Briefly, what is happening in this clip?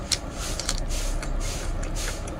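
Close-up mouth sounds of chewing food.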